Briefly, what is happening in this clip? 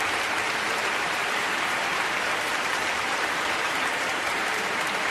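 Large audience applauding steadily in a concert hall.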